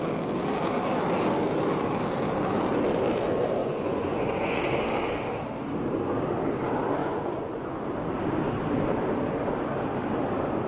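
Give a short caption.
Loud, continuous jet noise from navy jet aircraft, swelling and easing slightly but never letting up.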